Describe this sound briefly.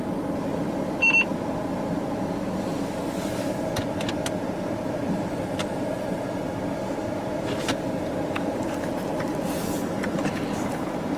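Steady road and engine noise inside a moving car's cabin.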